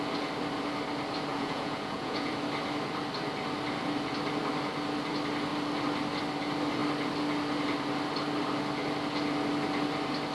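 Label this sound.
microwave oven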